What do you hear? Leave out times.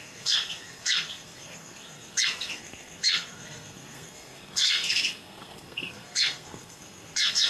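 Birds chirping.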